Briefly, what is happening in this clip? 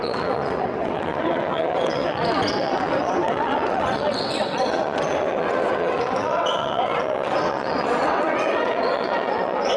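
Basketballs bouncing on a hardwood gym floor, many irregular knocks, under a steady hubbub of voices echoing in the gym.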